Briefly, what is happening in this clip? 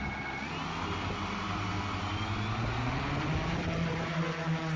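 Camera drone's electric motors and propellers.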